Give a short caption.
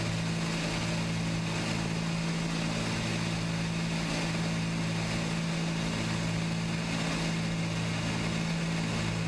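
Cabin sound of a Cessna 310's twin piston engines and propellers running steadily on the landing approach.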